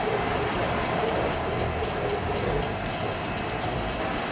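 Steady running noise of machinery: a low rumble with a steady mid-pitched whine and hum, unchanging throughout.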